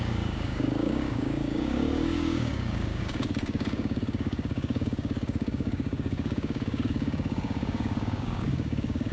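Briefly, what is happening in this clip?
Off-road motorcycle engine working hard on a trail, the revs rising and falling again and again as the throttle is opened and closed.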